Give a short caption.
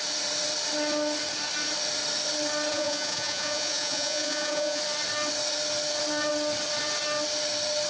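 CNC router spindle running at a steady whine while its bit carves a relief pattern into a wooden door panel.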